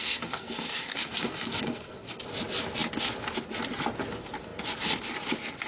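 LP sleeves and cardboard record jackets being handled: paper and card rustling and sliding against each other, with many light taps and clicks.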